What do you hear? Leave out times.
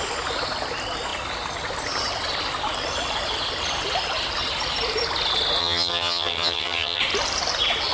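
A babbling brook runs steadily.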